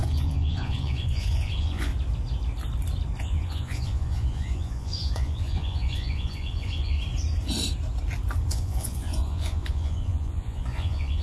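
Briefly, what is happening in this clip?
Small birds chirping over a steady low rumble, with scattered clicks and rustles of plastic jugs and potting soil being handled.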